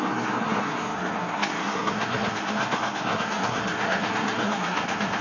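Chevy Blazer ZR2's 4.3-litre V6 being cranked by the starter: a click about one and a half seconds in, then a fast, even cranking rhythm, and the engine does not catch, because no fuel is reaching it.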